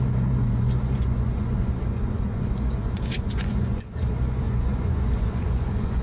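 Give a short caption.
In-cabin noise of a Tesla Model S Plaid driving at moderate speed: steady tyre and road rumble with a low drivetrain hum.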